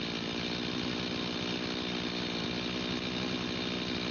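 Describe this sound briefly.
Two-stroke chainsaw engine running.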